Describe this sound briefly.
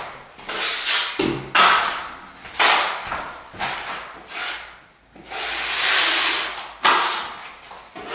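Repeated scraping strokes of a metal drywall taping knife smoothing joint compound over reinforced corner tape on a plasterboard corner.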